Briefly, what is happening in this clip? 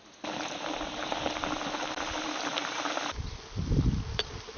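Jibe goja dough sticks deep-frying in hot oil in a wok, sizzling steadily.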